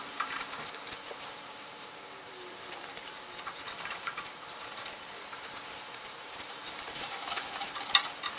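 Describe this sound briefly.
Scattered light clicks, taps and scrapes of hand tools being worked on a tractor during a fan belt change.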